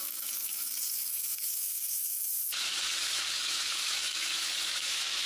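Frozen seekh kebabs sizzling as they fry in hot oil in a frying pan. The sizzle jumps to a louder, fuller hiss about two and a half seconds in, when the pan holds several kebabs.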